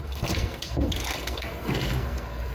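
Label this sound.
knocking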